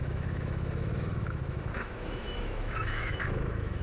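Motorcycle engine running steadily at low speed while the bike rolls slowly along, heard from the rider's seat as an even, rapid low beat of exhaust pulses.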